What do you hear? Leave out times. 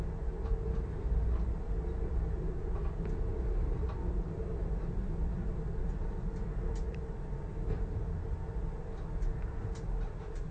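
Solaris Tramino S105p tram running steadily along the track at about 30 km/h, heard from the driver's cab: a continuous low rumble of wheels on rail with a steady mid-pitched hum from the drive, and scattered light ticks.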